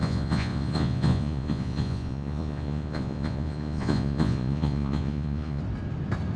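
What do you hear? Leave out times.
Double-stack intermodal freight train's well cars rolling past.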